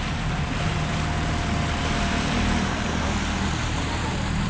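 Boat engine running at low speed: a low, steady hum.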